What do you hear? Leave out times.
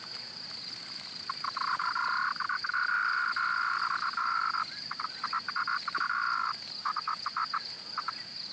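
Dying cicada buzzing weakly and brokenly.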